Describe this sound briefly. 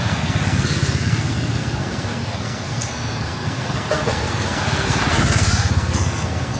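Street traffic ambience: a steady low rumble of road traffic.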